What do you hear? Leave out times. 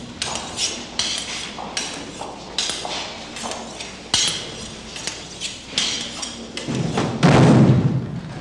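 Irregular knocking and clattering, sharp and close together.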